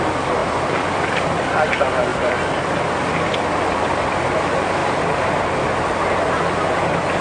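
Busy city street noise: a steady wash of traffic with indistinct voices of passers-by.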